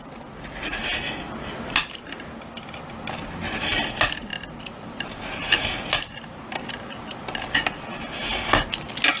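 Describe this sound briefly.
Craft knife drawn again and again along a steel ruler, scoring through thick layered card: a scratchy scrape with each stroke, taking several passes because the board is too thick to cut in one.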